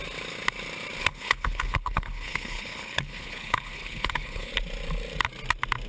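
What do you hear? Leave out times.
A derby lawn mower's small engine running, heard through the helmet-style action camera mounted on the machine, with voices in the background.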